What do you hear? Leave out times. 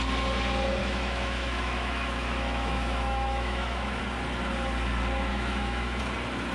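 A large engine running steadily at a constant speed, with a few sharp knocks or clicks.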